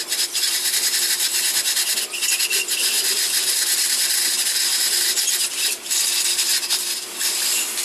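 Lizard Red Gun baitcasting reel being cranked steadily by hand, its gears giving a fast run of fine clicks while braided line rubs onto the spool under tension.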